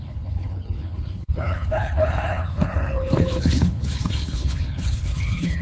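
A rooster crowing, with chickens clucking. About one and a half seconds in, the sound cuts abruptly, then comes a crow ending in one long held note, with a few sharp knocks around the middle.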